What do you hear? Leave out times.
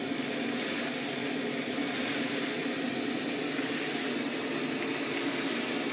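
CamVac dust extractor running on one of its two motors, drawing air and sawdust up a hose into a Thien cyclone separator: a steady motor drone with a rush of air.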